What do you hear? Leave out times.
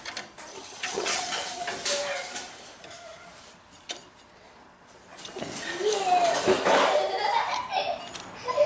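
Irregular metallic clinks and clicks of a wrench turning the bolt that holds the clutch onto a Tecumseh engine's shaft.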